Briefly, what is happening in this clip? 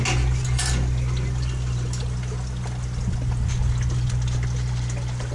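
Handling noise as a roast chicken comes off a rotisserie spit: a few sharp clinks of the metal spit and tongs against the dish, over a steady low hum.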